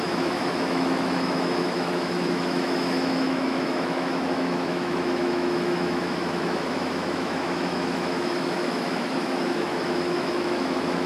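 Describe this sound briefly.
São Paulo Metro train pulling into the station and braking to a stop, with a steady high squeal and a slowly falling whine as it slows.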